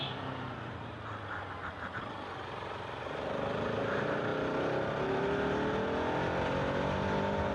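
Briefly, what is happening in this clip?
Sport motorcycle engine easing off with falling pitch.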